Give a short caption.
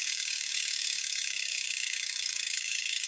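Rear freehub of a carbon road-bike wheel ratcheting as the wheel spins while held by the hub.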